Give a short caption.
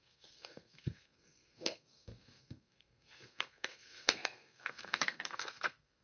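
Paper and plastic release film crinkling, crackling and peeling as a diamond painting canvas is handled and its sticky protective cover is pulled back, in irregular rustles and sharp crackles.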